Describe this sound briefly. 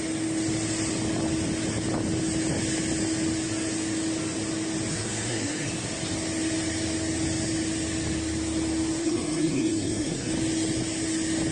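Steady jet noise of airliners on the apron and taxiway, with a constant droning hum and wind on the microphone.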